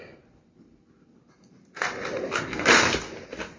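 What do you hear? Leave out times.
A dog's excited greeting noises in short bursts.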